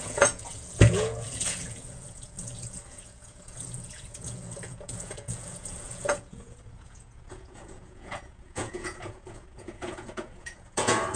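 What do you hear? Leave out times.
Tap water running steadily into a sink, with a few sharp knocks.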